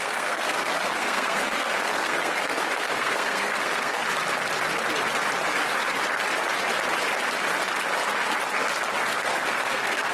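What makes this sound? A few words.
applause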